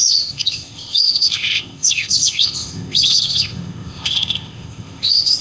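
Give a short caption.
Young canary singing in short, high-pitched phrases of rapid chattering trills and chirps, one after another with brief pauses. This is the 'ngeriwik' trilling style that a juvenile canary is learning.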